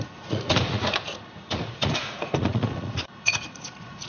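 Differential carrier with its ring gear bolted on being handled and set down on a workbench: knocking and scraping of metal parts, then a sharp metallic clink about three and a half seconds in.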